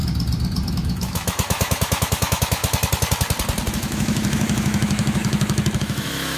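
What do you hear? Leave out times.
Small gasoline engines running in a string of short clips, among them a garden tractor and a portable generator.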